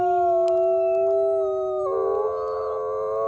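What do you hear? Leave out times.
Gray wolves howling in chorus.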